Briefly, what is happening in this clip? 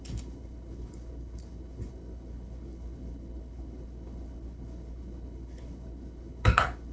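Spatula scraping and knocking against a glass mixing bowl as ground beef mixture is scooped and packed into a bell pepper: scattered soft clicks and knocks.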